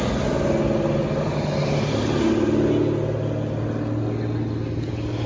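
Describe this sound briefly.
Slow-cruising Ford Mustangs, led by a 5.0 V8 Mustang GT, passing with a steady deep exhaust rumble.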